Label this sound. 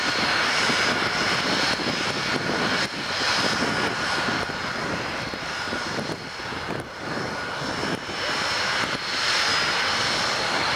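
jet engine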